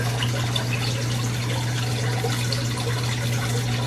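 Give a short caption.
Steady low hum over an even background hiss, with no distinct events.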